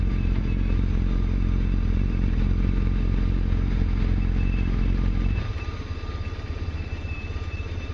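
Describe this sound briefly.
Motorcycle engine running at idle while stationary.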